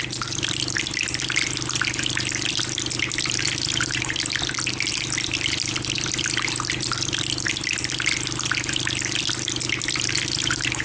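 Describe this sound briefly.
Water trickling and dripping steadily from tier to tier of a bamboo tabletop fountain into its basin, with a steady low hum underneath.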